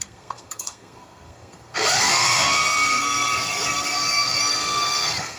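Electric mini food chopper (press-top, motor-head type) running on cooked tomato and vegetables, grinding them to a fine purée: the motor whine rises quickly as it spins up about two seconds in, holds steady for about three and a half seconds, then winds down. A few light clicks of handling come before it starts.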